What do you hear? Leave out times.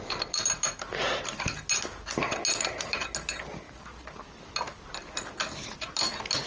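Spanner clinking on the T-bolt nuts and washers as a machine vise's swivel base is tightened down onto a milling machine table: irregular sharp metal clicks and clinks.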